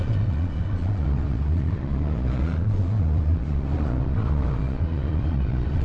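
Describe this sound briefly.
Double-stack intermodal freight train rolling past at speed: a steady loud rumble of steel wheels on rail, with repeated sharp clicks and now and then a brief squeal.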